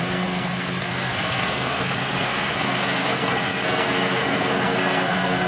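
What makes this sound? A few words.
lawn mower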